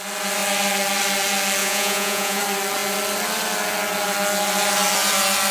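Quadcopter drone hovering overhead: the steady buzzing whine of its propellers, fading in at the start and holding level with a slight wobble in pitch.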